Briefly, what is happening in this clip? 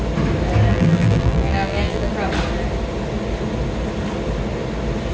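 Steady low hum of room noise, with faint voices talking briefly now and then and a few light knocks.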